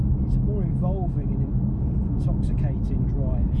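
Engine and road noise heard inside a BMW M car's cabin while it is driven along at a steady pace: a constant low drone with no revving.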